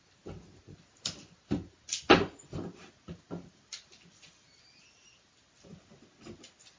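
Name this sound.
action figures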